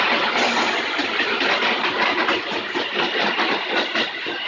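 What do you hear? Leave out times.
Electric commuter train passing close by, its wheels clacking over the rail joints.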